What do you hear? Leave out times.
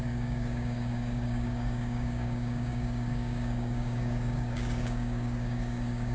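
Hot air rework gun running steadily, its blower giving a constant hum, while it heats a microcontroller's solder joints on a circuit board to reflow them.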